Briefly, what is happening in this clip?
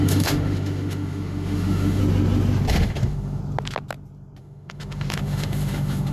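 2005 Ford Mustang's engine idling steadily, heard from inside the cabin. Scattered clicks and knocks come from plastic dash trim being handled and pried.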